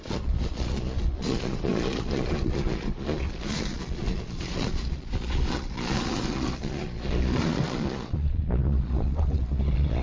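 A hand rummaging through ice, bottles and zip-top bags in a plastic Igloo cooler, with dense irregular clattering and crinkling, while wind buffets the microphone. About eight and a half seconds in it cuts to steady wind noise and small surf at the shoreline.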